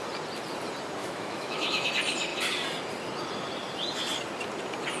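Small birds chirping over faint steady background noise, with a run of short high calls about two seconds in and more near four seconds.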